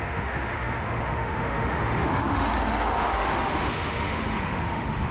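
A car passing on the road: its tyre and engine noise swells to a peak about halfway through and fades away. Steady wind rumbles on the microphone underneath.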